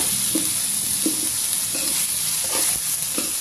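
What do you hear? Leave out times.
Chicken pieces and chicken giblets sizzling in hot oil in a wok, stir-fried with a spatula that scrapes and knocks against the pan.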